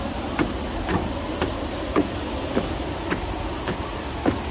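Footsteps at a steady walking pace, about two short taps a second, over a faint low rumble.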